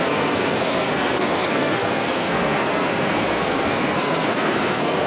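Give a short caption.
Steady rushing of running water, even and unbroken, with a few faint ticks scattered through it.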